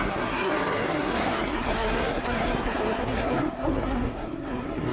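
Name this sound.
jet aircraft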